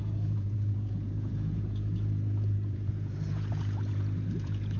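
Boat motor running at a steady speed, a low, even hum.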